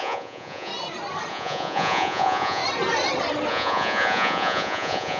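Children talking and chattering over one another, several voices at once.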